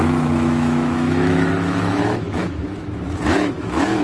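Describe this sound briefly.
A person making monster-truck engine noises with their voice, acting out the stalled truck starting up again: a drawn-out "vroom" that climbs slowly in pitch.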